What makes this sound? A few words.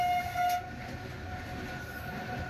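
train horn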